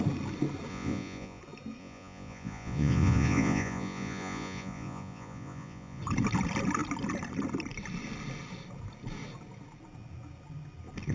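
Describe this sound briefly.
Scuba regulator breathing underwater.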